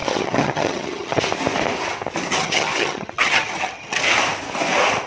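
Trowel work on a cement-plastered wall: scraping strokes with scattered clicks and taps, and one loud sharp knock near the end.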